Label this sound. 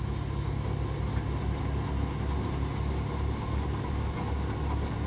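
tractor thresher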